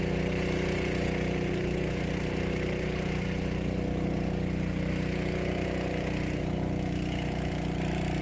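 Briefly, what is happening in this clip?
An engine running steadily at a constant pitch.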